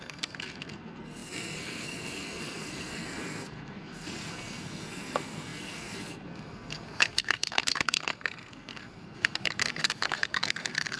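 Matte black aerosol spray paint can spraying in two hissing bursts of about two and a half seconds each, followed by two spells of rapid clicking rattle as the can is shaken and its mixing ball knocks inside.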